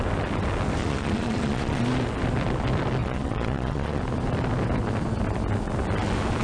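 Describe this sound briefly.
Camera drone's propellers and motors buzzing steadily in flight, with wind noise on the microphone.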